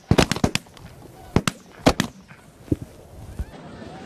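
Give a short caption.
A volley of shotgun blasts from several hunters firing at geese overhead.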